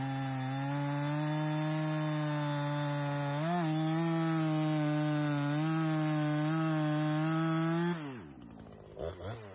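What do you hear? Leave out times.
Husqvarna 455 Rancher two-stroke chainsaw, stock, with an 18-inch bar and .325 chain, cutting through a thick log at full throttle, its pitch sagging and recovering under load.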